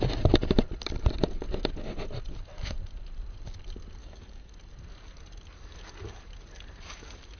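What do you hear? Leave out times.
Plastic gallon jugs and a duct-tape band being handled.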